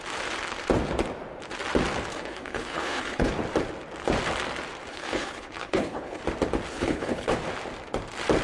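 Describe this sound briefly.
Many fireworks going off at once: rapid overlapping bangs, pops and crackles.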